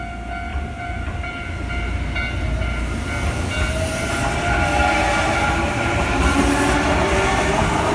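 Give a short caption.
Japanese railway crossing alarm dinging over and over while the barriers are down. A Kintetsu Nara Line electric commuter train passes over the crossing.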